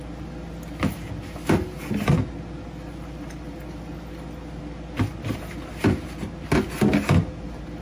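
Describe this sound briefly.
Gloved hands rubbing and squeezing a raw whole hen over a plastic bowl: short, irregular wet squelches and rubs in two bunches, over a steady low hum.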